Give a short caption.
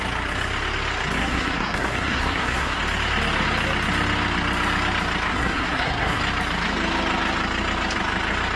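Off-road jeep's engine running steadily as it crawls over a rough, rocky track.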